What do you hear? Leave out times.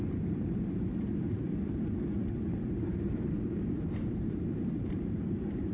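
Cabin noise of a Boeing 737 rolling out on the runway after touchdown: a steady, heavy low rumble from the engines and the wheels on the runway.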